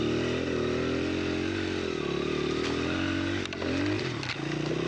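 Honda XR100's small four-stroke single-cylinder engine running under load on hard, icy snow, its revs wavering, dipping and picking back up a little before four seconds in. A few short, sharp clicks sound over it in the middle.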